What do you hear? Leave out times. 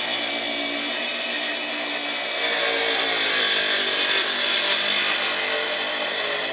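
Festool HKC 55 cordless track saw spinning up with a rising whine.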